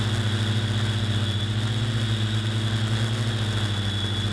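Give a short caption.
A steady, low engine-like drone that wavers slightly in pitch, with a constant high whine above it.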